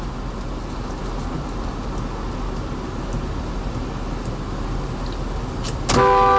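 Steady road noise of a moving car on a highway. Near the end a car horn sounds once, a steady two-tone honk lasting under a second.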